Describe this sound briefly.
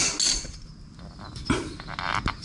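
Scattered metal clicks and creaks as large pliers turn a seized, broken-off bolt out of a Briggs & Stratton 8 hp engine's aluminum casting, gripping a nut welded onto the bolt.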